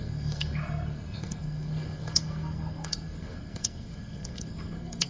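Water drops falling into a shallow puddle among stones, each landing with a short, sharp plink, irregularly about once a second, over a low steady hum.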